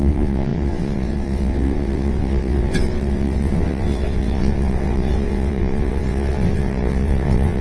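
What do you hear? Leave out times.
JR West 221 series electric train heard from inside the carriage, pulling away from a station: a heavy rumble of wheels on rail under a motor-and-gear whine that climbs steadily in pitch as the train gathers speed.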